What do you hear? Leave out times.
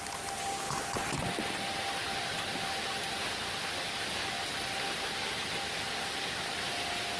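Steady rain hiss with distant Federal Signal 2001-series tornado sirens holding a faint steady tone.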